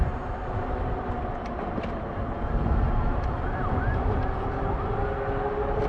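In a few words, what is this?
e-bike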